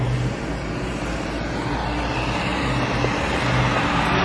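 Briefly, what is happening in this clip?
Isuzu NPS 75/155 4x4 truck's four-cylinder turbo-diesel engine running as the truck rolls down a loose gravel and rock track and passes close by, tyres grinding over the stones.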